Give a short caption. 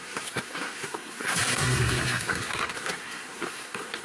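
Yamaha Bravo 250 snowmobile's two-stroke engine being pull-started.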